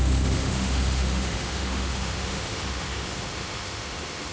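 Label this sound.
rain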